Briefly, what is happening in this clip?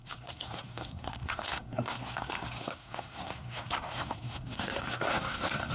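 Kraft-paper envelope being opened by hand, its paper rustling and crinkling with many small crackles, as a rubber cling stamp in a plastic sleeve is slid out.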